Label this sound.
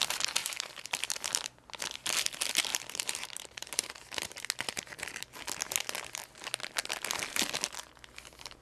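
plastic bag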